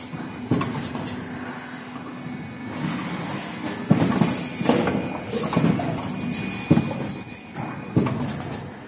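Automated N95 cup-mask production line running: sharp mechanical clacks and knocks at irregular intervals over a steady machine hum and a thin high-pitched tone.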